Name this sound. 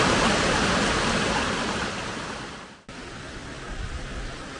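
rushing water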